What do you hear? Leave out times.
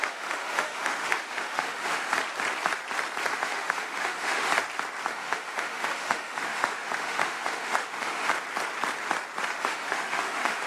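Audience applauding.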